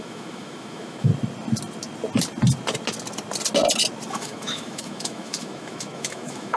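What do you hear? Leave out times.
Sparse light clicks and small metallic knocks from a tandem bicycle being handled.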